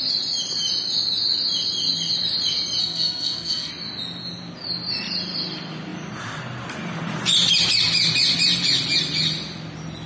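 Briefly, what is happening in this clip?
Green parrots calling.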